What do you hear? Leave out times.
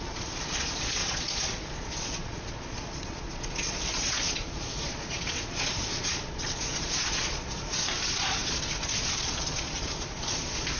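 Ribbon rustling and crinkling as hands fold and pinch it into bow loops, in many short, irregular rustles.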